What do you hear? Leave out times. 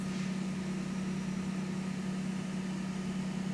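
CNC tool grinder running with a steady motor hum.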